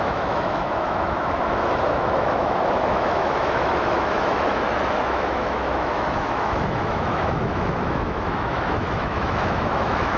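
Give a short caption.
Steady motorway traffic noise: tyre roar and diesel engines of articulated lorries and cars passing at speed, an unbroken rush with no single vehicle standing out.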